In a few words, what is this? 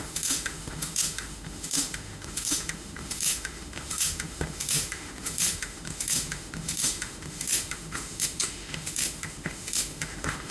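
bicycle pump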